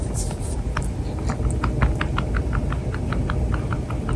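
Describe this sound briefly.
A puppy licking and chewing at her front paw.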